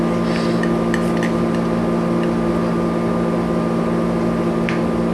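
A steady electrical hum made of several fixed tones fills the room. Over it come a few faint, short scrapes of a metal palette knife working black latex paint on a plastic palette, about half a second in and again near the end.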